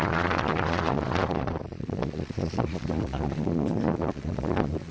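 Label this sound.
wind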